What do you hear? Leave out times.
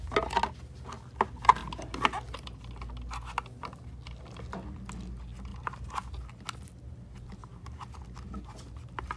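Handling noise of a plastic external ink tank and its holder in gloved hands: scattered clicks, taps and rustling.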